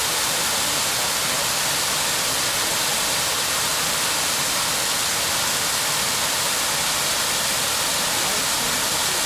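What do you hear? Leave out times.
Waterfall on a mountain stream: water rushing steadily.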